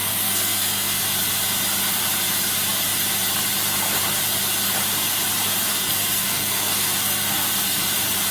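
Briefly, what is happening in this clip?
Hoover Dynamic front-loading washing machine in the wash phase of a Delicate 40 cycle, its motor turning the drum of laundry with a steady low hum over a soft hiss.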